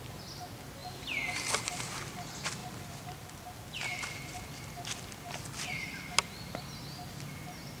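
An animal calling three times, about two seconds apart: each call is a whistle that drops quickly in pitch and then holds a steady note. Scattered sharp clicks, one loud click about two-thirds of the way in, and a faint steady ticking run underneath.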